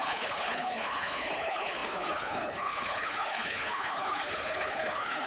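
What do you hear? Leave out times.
Spectators' overlapping chatter and calls in a gymnasium: many voices at once, steady throughout, with no single speaker clear.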